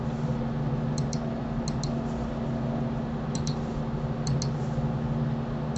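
Computer mouse clicking: about six quick double clicks, each a press and release, at uneven intervals over a low steady hum.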